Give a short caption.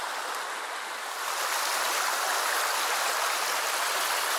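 Shallow forest river rushing over a stony riffle.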